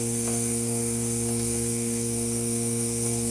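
Cozzoli vial filler and plugger running, a steady electric buzz and hum with an even high hiss above it.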